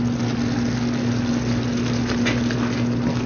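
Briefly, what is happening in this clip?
A wooden spoon stirring and scraping through barbecue sauce simmering in a stainless steel pan, over a steady low hum.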